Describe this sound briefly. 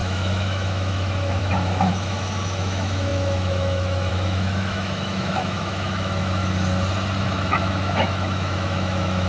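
JCB tracked excavator's diesel engine running steadily under working load as it digs.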